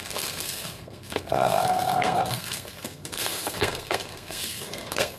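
Plastic wrap rustling as it is slid down a headphone cable, with sharp knocks of the cable against the box; the loudest knock comes near the end. For about a second near the middle, a phone's message alert buzzes.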